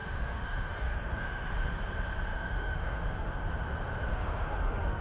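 Jet airliner's turbofan engines on landing: a loud, deep rumble with a steady whine that sinks slightly in pitch.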